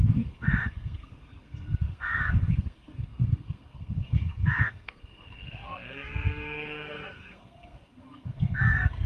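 A crow cawing four times, short harsh calls a few seconds apart, over an irregular low rumble of wind on the microphone. A longer drawn-out call with a falling pitch is heard from about five to seven seconds in.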